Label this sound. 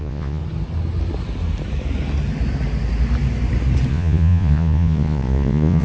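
car engine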